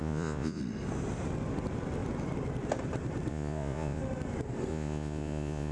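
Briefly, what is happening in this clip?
Honda VTX 1300R's V-twin engine running as the motorcycle is ridden at low speed, its pitch rising and falling a little with the throttle.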